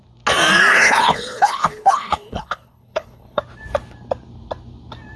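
A person coughing: one loud, harsh cough about half a second in, then several shorter coughs, followed by faint scattered clicks.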